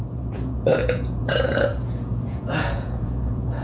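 A man belching several times in short bursts, his stomach upset after eating very hot sauce.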